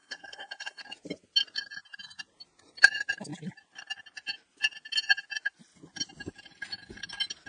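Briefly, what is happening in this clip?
Metal clinks, knocks and rattles as a double cardan drive shaft coupling yoke and U-joint cross are turned and fitted by hand, with a high squeaking tone that comes and goes through much of it.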